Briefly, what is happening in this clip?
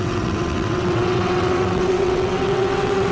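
BMW S1000RR inline-four superbike engine heard onboard at high revs. The pitch eases.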